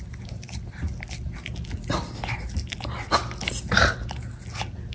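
A small dog gnawing and chewing, with faint wet crunching and clicking bites; the louder bites come about two, three and four seconds in.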